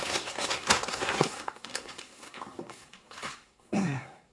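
Brown packing paper crinkling and rustling as it is pulled out of a cardboard shipping box, thinning out after about two seconds. Near the end, a short vocal sound from a man, falling in pitch.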